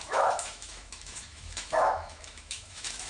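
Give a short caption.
Dog barking in short clusters of two or three barks.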